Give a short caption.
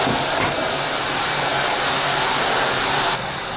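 Numatic Hetty cylinder vacuum cleaner running steadily on its high power setting, its floor tool pushed over a hard floor.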